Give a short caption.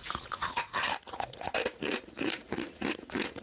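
Close-miked chewing of crunchy edible chalk and clay coated in creamy paste: a steady rhythm of crunching and crackling right at the microphone.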